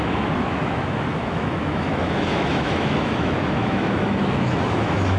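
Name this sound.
ambient noise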